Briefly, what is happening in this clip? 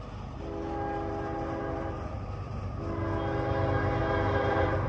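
A bell rings with a quick, regular pulse.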